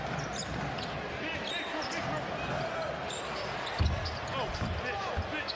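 Basketball dribbling on a hardwood court over steady arena crowd noise, with one heavy thump about four seconds in.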